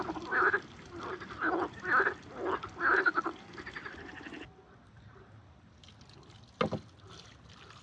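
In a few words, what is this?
frog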